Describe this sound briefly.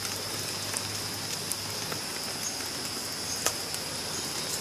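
Forest insect chorus: steady high-pitched buzzing of cicadas and crickets.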